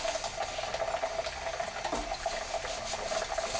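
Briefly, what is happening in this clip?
Damp paper towel rubbing and scraping against the inside of a Cooks Essentials air fryer's basket chamber in repeated wiping strokes.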